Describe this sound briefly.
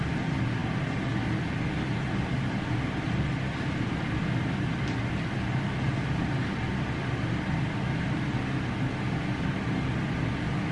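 A steady low hum that stays at an even level throughout.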